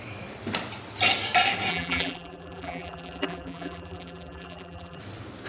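Steel tire irons clinking and scraping against a dirt bike's spoked rim as the last stretch of tire bead is levered over: several sharp metallic clinks in the first half, then quieter handling knocks.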